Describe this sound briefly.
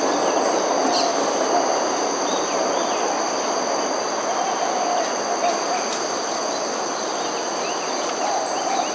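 Outdoor ambience.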